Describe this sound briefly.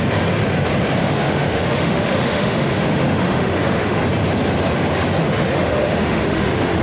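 Freight train of gondola cars rolling past close by: a steady, loud rumble and clatter of steel wheels on the rails that holds unbroken throughout.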